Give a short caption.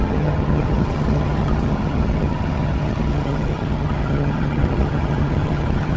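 A car's engine and tyre noise heard from inside the cabin while it drives: a steady low rumble.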